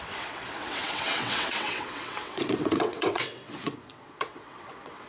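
Handling noise from inside a Kenmore/Whirlpool top-load washer agitator, reached into to get at the nut that holds it on: a soft rubbing and scraping, then a quick cluster of light knocks about two and a half seconds in and a few single clicks.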